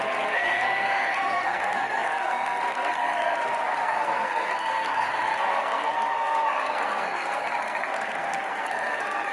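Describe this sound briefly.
Concert audience applauding, with shouts and whoops over steady clapping.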